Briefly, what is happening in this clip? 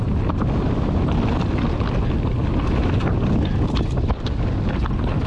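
Wind buffeting the camera microphone as a mountain bike descends a dry, stony dirt trail at speed. Scattered short clicks and knocks from the bike and the stones of the trail.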